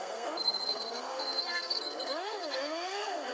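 Jeepney engine pulling the loaded vehicle along, its pitch climbing, dropping back twice in quick succession near the middle, then climbing steadily again, heard from inside the passenger cabin. A high, rapid beeping sounds briefly from about a half to two seconds in.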